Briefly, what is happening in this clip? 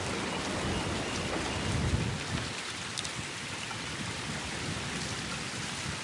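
Shallow creek water running and trickling with a steady rushing noise.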